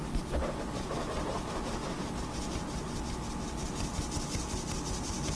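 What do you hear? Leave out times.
Rice flour being sifted through a stainless steel mesh sieve tapped by hand: a steady, fine rasping hiss with many tiny ticks.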